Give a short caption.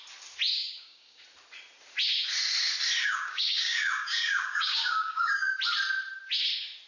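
White-crested laughingthrush calling.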